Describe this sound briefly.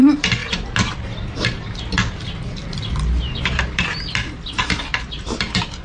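Forks and spoons clinking and scraping against plates in many quick, irregular taps as two people eat.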